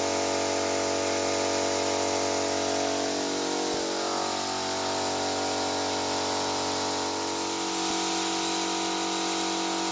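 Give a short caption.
Paint spray machine running: a steady motor hum under a loud hiss of air and paint from the spray gun.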